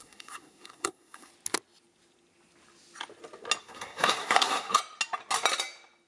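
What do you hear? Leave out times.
Dishes being handled on a granite countertop: a plastic food container and a ceramic bowl knock and clink as food is moved from one to the other.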